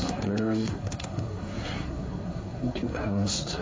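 A few quick keystrokes on a computer keyboard, typing letters into an online crossword grid, with a faint mumble under the breath.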